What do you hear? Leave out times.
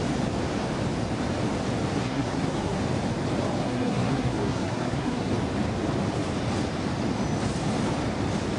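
Steady, even noise of a moving escalator and the underground metro station around it, with no distinct clicks or tones.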